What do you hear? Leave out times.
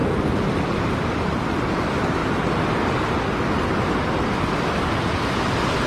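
Shallow surf washing in and foaming around the legs, a steady rush of breaking waves.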